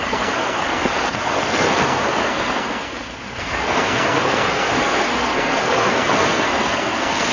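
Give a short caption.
Ocean surf breaking on a sandy beach and washing up the sand.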